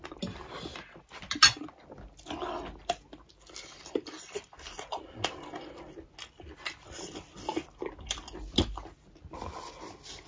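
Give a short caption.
Forks and spoons clinking and scraping on plates, with slurping and chewing of instant ramen noodles. Scattered sharp clinks.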